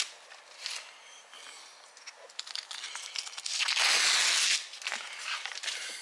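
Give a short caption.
Masking tape being peeled off a painted door frame and crumpled in the hand: crinkling and tearing in bursts.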